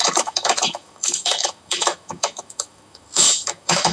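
Computer keyboard typing: a quick run of keystrokes that thins out after about a second into scattered single key presses, with one louder key strike a little before the end.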